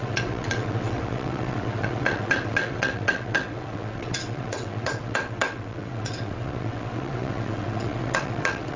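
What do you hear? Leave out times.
Hand hammer striking a hot steel S-hook on a blacksmith's anvil, in several quick runs of blows with short pauses, each blow ringing brightly off the anvil. A steady low hum runs underneath.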